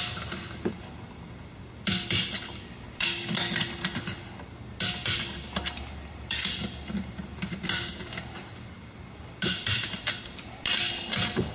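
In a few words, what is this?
torque wrench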